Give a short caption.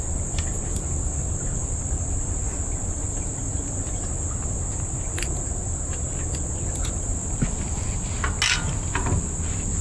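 A steady, high-pitched chorus of insects droning without a break, over a low steady rumble.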